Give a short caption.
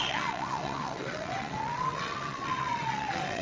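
A siren sound.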